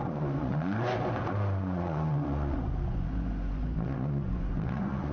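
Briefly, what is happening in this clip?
Audi A7 (C8) engine revved repeatedly through an aftermarket titanium mid-pipe and valved catback exhaust with the valve open, each rev climbing and falling back.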